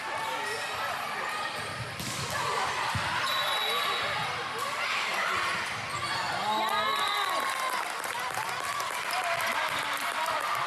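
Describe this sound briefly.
Volleyball gym with girls' voices calling out and cheering over one another, echoing in a large hall. Through it come short high sneaker squeaks on the court floor and the knocks of balls bouncing and being hit.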